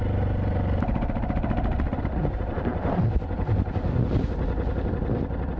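Yamaha Serow's single-cylinder engine running steadily, then its revs rising and falling several times from about two seconds in. The engine sound grows a little quieter near the end.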